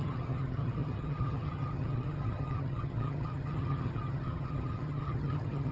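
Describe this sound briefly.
John Deere 7610 tractor's six-cylinder diesel running steadily under load while pulling a Hesston 7433 baler, heard from inside the cab.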